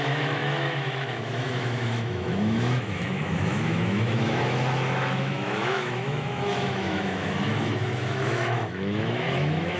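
Several front-wheel-drive stock cars racing on a dirt track, their engines revving up and down over one another, loud throughout.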